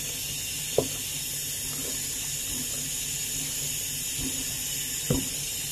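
A dal masher (ghotni) working through thick, simmering lentil paste in a pot, giving a few short wet plops over a steady hiss from the stove.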